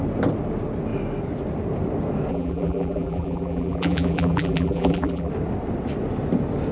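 Steady low rumble of the fishing boat. About four seconds in, a quick run of half a dozen sharp taps sounds over it.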